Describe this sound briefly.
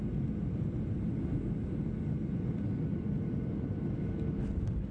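Boeing 737 cabin noise heard from a window seat over the wing: a loud, steady low rumble of the engines and airflow as the airliner rolls out on a wet runway after landing.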